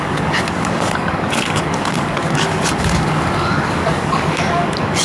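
Scattered small clicks and rustles of hands working yarn with a metal crochet hook, over a faint steady hum.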